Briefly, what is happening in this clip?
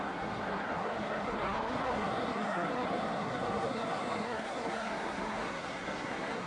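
Trains at a station. First, loud diesel train noise with steady engine tones, from the Class 158 diesel unit pulling out.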